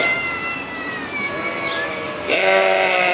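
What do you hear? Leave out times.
Sheep bleating.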